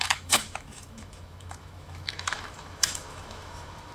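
A small kraft-paper lure packet crinkling and crackling as fingers work it open, in a few short sharp bursts: two near the start, more around the middle, and the loudest about three seconds in.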